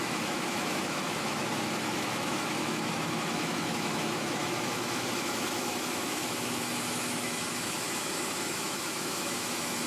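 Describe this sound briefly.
Plastic reprocessing extrusion line running in a factory: a steady machine drone with a constant low hum and a thin high whine.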